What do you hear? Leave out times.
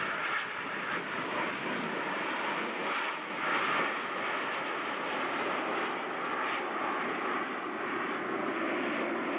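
Jet engines of a formation of Aermacchi MB-339 jet trainers flying past overhead: a steady, continuous jet noise with no distinct peaks.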